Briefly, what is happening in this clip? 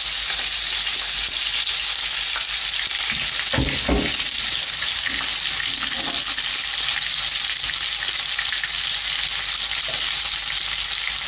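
Sliced onion and green chillies sizzling in hot soybean oil in a non-stick frying pan.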